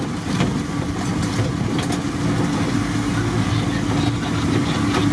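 Off-road 4x4's engine running steadily as it drives slowly over a snowy track, heard from inside the cab: a constant low rumble and hum, with scattered light rattles.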